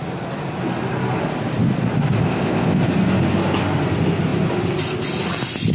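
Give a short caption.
Compressed air hissing from a hose-fed spray gun, blowing dust off a sanded and sealed carved wooden door.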